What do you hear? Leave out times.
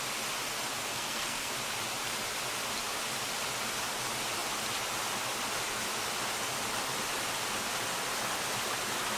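Small rocky creek running over stones, a steady rush of water.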